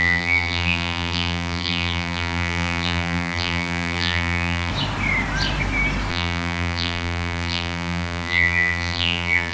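Small birds chirping and calling over a steady hiss of light rain, with a louder flurry of chirps about half a second in and again near the end.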